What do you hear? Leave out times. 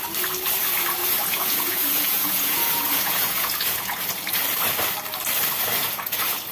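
Water running steadily from a kitchen tap, splashing and trickling as vegetables are washed.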